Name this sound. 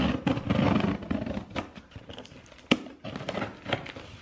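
cardboard box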